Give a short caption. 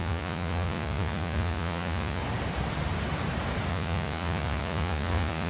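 Large waterfall pouring down a broad sloping face: a steady rush of falling water, slowly getting louder.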